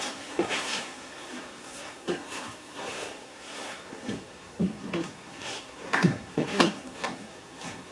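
Pallet-wood cabinet door being handled and set against the wooden cabinet frame: scattered wooden knocks and scraping, with the loudest knocks about six to seven seconds in.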